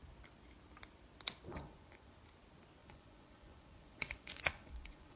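Small metallic clicks of a hook pick and tension wrench working the pin stack of a brass Master Lock 140 padlock during single pin picking. There is one click about one and a half seconds in and a quick run of clicks near the end, with little else in between.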